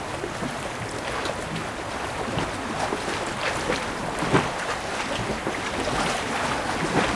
Summer in Kimolos at a very famous beach with rocks. The recording is the stereo version of a DMS recording.